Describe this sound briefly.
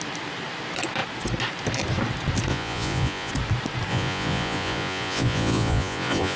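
Irregular clicks, taps and light rattles of plastic robot parts and small screws being handled, with a small screwdriver working screws into the hexapod's leg and body frame.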